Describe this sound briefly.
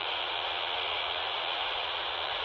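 Handheld VHF radio tuned to 157.450 MHz, its speaker giving a steady rushing, static-like noise.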